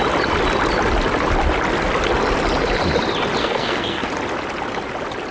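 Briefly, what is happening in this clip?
Steady rushing of flowing river water, with a few faint high chirps over it.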